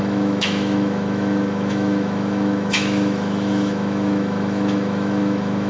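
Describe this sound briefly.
NUBWAY Velashape vacuum body-contouring machine running with a steady, even hum from its suction pump.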